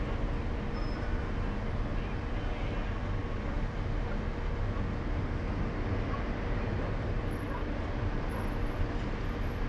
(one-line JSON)
{"title": "Castillo, Valparaíso, Chile - distant harbour ambience from a balcony", "date": "2015-11-23 21:30:00", "description": "harbour activity heard from balcony a few hundred meters away\n(Sony PCM D50, Primo EM172)", "latitude": "-33.04", "longitude": "-71.63", "altitude": "33", "timezone": "America/Santiago"}